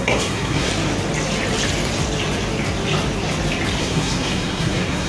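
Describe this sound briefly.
Hot water being poured into a cooking pot.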